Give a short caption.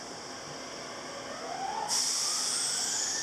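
Enshu Railway electric train starting to pull out of the station.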